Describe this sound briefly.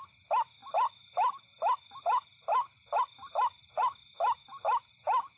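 White-breasted waterhen calling.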